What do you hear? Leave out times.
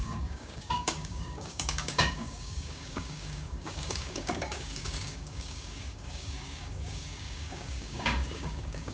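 Scattered clicks and taps of a toy poodle's claws on a hard floor as it scrabbles around plush toys, with a few louder knocks.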